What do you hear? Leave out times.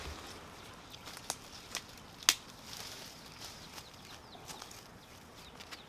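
Footsteps through dry forest undergrowth, with leaves and branches rustling and a few sharp twig snaps.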